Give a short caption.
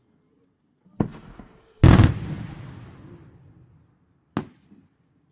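Fireworks display: aerial shells bursting.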